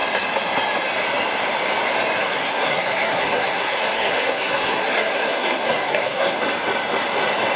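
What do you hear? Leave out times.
Freight train of open gondola wagons rolling past close by: a steady, loud noise of steel wheels running on the rails, with occasional brief clatters and several steady high ringing tones over it.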